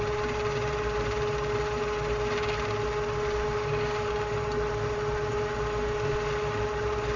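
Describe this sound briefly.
Metal lathe running steadily while a finishing tool takes a cut on bar stock held in the chuck: an even motor and gear whine over a low rumble.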